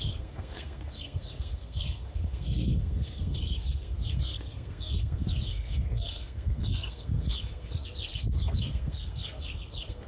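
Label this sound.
birds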